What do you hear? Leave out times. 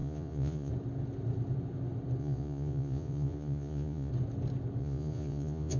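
A car driving along city streets, heard from inside the cabin. The engine and tyres make a steady low rumble, with a constant hum over it.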